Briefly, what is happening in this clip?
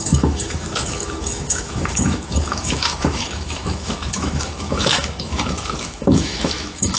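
Husky puppy chewing and gnawing a raw chicken drumstick, bone and all.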